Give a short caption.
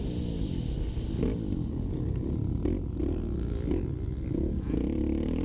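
Motocross dirt bike engine ridden hard on the track, heard close from the rider's own bike: the revs climb and drop back again and again through the gears and corners.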